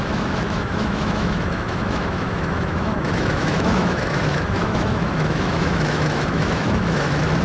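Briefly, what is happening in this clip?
Camera drone's electric motors and propellers buzzing steadily.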